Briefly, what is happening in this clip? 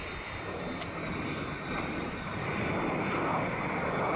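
Hawker 800-series business jet's twin Honeywell TFE731 turbofans at takeoff power through the takeoff roll and liftoff.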